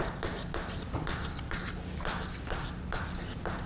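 Chalk on a blackboard during handwriting: an irregular run of sharp taps and short scrapes, about two or three a second, as each stroke and letter is put down.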